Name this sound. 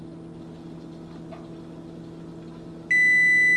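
oven timer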